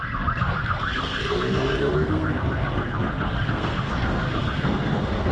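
Siren on a fast yelp, wailing up and down about four times a second and fading out about three seconds in, over the steady rumble of a motorcycle's engine and wind.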